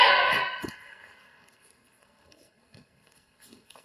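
A loud martial-arts shout (kiai) from a boy, about a second long and falling in pitch, right at the start. It is followed by a few faint taps on the mats.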